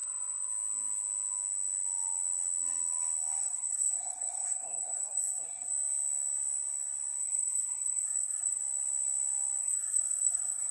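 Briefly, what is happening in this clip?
Marathon three-phase electric motor running on a TECO FM50 variable-frequency drive, slowing as the drive frequency is stepped down from about 58 Hz to 30 Hz.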